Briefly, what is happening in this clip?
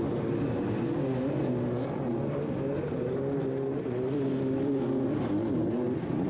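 Several racing jet skis running at once, their engines' pitch wavering up and down continuously as the throttles change.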